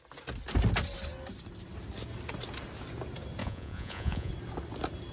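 Car door latch clicking, then a heavy thump about half a second in as the door opens. Steady traffic noise follows, with small clicks and rustling as someone climbs out of the car.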